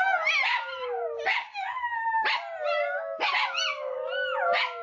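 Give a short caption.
Chihuahuas howling together, several wavering voices overlapping in long bouts, with short yips mixed in. The howling breaks off briefly a few times and starts up again.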